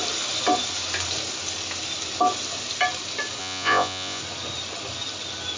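Chopped onions sizzling in hot soybean oil in a pot while being fried toward brown, stirred with a wooden spatula. The spatula knocks against the pot a few times in the first two-thirds.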